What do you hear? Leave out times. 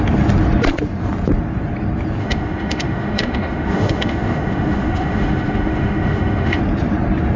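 A screwdriver working the main jet loose from a small-engine carburetor, metal on metal.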